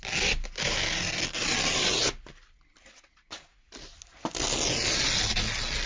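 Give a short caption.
Hook-and-loop (Velcro) strips being peeled apart by hand.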